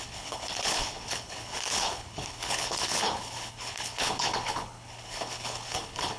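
Clear plastic packing wrap crinkling and crackling in irregular bursts as it is handled and pulled off by hand.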